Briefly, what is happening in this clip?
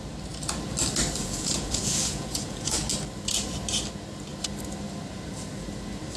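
Scattered light clicks and taps of the HP ProBook 450 G6 laptop's cooling fan and small chassis parts being handled and fitted.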